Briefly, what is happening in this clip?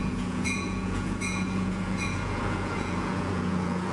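Diesel-hauled passenger train passing through a station, its engine running throughout.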